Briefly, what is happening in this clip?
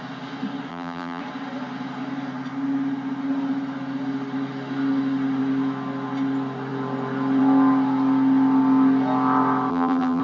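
Light propeller aircraft's piston engine idling steadily.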